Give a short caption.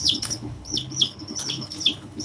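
Baby chicks peeping almost without pause: rapid, high calls that slide down in pitch, several birds at once.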